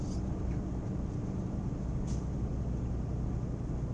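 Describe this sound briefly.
Steady in-cabin driving noise of a moving vehicle: engine drone and road noise from the tyres.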